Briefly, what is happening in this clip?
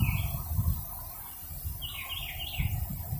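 A songbird singing runs of quick, repeated chirps, in bursts with short gaps.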